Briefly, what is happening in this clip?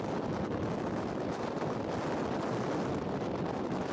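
Strong gusty wind blasting the camera microphone: a loud, steady rushing rumble with no letup.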